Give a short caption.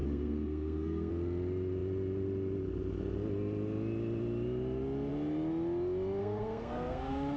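BMW S1000RR's tuned inline-four engine idling steadily at a stop.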